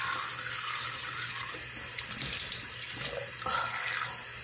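Bathroom tap running steadily into a sink while cream is rinsed off the face, with a few brief splashes about halfway through.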